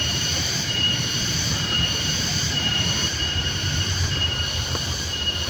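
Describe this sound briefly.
Insects chirping in a steady, high, pulsing rhythm.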